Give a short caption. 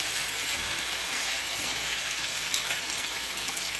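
Marinated oxtail pieces searing in hot oil in a cast iron skillet, a steady sizzle. A few sharp clicks of metal tongs against the pan.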